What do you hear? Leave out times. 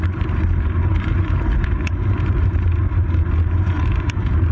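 Steady, loud low rumble of wind and road vibration picked up by a seat-post-mounted GoPro Hero 2 on a bicycle rolling along an asphalt road, with small rattling ticks scattered throughout.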